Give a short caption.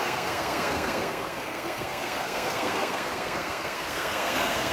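Small sea waves breaking and washing up a sandy beach.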